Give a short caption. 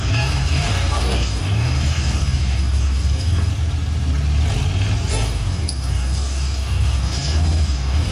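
Off-road vehicle engine running with uneven throttle as the rig is worked back and forth on a rock climb.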